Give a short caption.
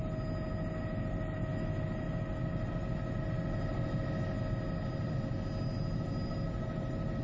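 Bell 206B3 JetRanger helicopter heard from inside the cabin in cruise flight: its Allison 250 turboshaft and rotors make a steady whine over a low rumble, holding even throughout.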